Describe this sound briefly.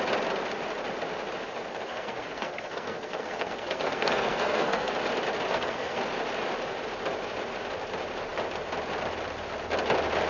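Steady rain falling on the roof and windshield of a 1974 Plymouth Valiant, heard from inside the car's cabin, swelling and easing in intensity.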